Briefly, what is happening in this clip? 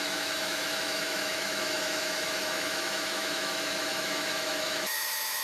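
Milling machine spindle running steadily, power-tapping 3 mm threads into an aluminium plate with a spiral-flute tap.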